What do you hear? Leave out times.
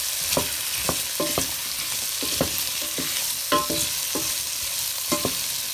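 Diced potatoes frying in oil in a stainless steel pan.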